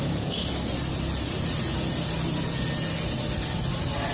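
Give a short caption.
Steady outdoor background hiss.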